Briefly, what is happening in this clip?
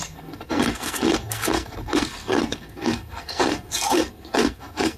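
Crushed ice being crunched between the teeth, close to the microphone.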